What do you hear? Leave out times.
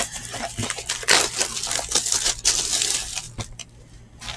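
Plastic shrink wrap being torn and crinkled off a cardboard box of trading cards: a run of irregular crackling rips with two sharp snaps.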